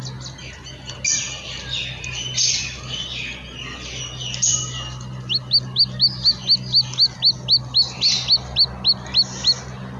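A newly hatched chicken chick peeping: a quick, even run of about fifteen high peeps, roughly four a second, starting about five and a half seconds in, after a few scratchy rustles.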